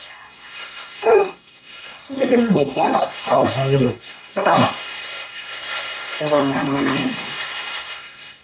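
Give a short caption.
Voices in a small room: indistinct talk, with a young child's high, up-and-down vocalizing later on. Short rustles come between the voices.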